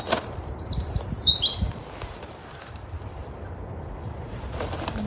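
Rustling and a few sharp clicks of a jacket and rose stems being handled low in a pruned rose bush. A small bird chirps a few short notes about half a second in, and the rustling goes on more quietly afterwards.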